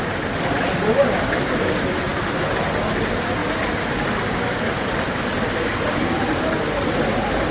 Ronda, Prowincja Malaga, Hiszpania - Setting up
Cafe setting up it's tables, fountain, German tourists and stray dogs. Recorded with Zoom H2n.